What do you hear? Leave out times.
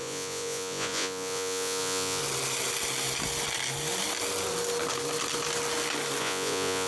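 Bagless upright vacuum cleaner running on shag carpet, with a steady motor whine and a low hum that shifts as it is pushed back and forth. Sharp clicks and crackles come now and then: grit and debris crunching as the brushroll picks them up.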